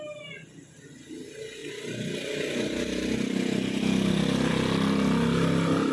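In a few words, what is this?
rooster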